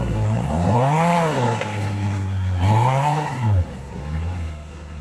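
Maruti Gypsy's petrol engine revving hard twice under load on a steep climb, its pitch swelling up and falling back over about a second and a half each time. After the second rev, about four seconds in, it drops to a quieter, lower running note.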